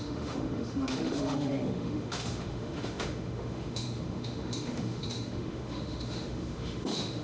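Scattered light clicks and taps of small hard objects being handled on a table, with one sharper click near the end.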